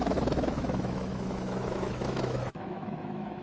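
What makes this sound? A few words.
helicopter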